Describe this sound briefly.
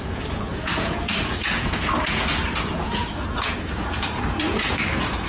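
Dog claws clicking and paws scuffling on a hardwood floor as an adult pit bull–type dog and a puppy play, in quick, irregular taps.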